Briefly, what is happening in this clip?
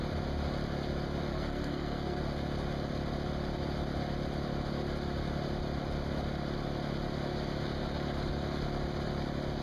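An engine runs steadily at idle with a constant low hum.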